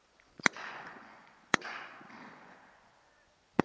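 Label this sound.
shotgun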